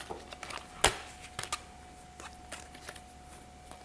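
Tarot cards being gathered up off a cloth mat and squared into a stack: a scatter of light card clicks and slides, the sharpest about half a second in.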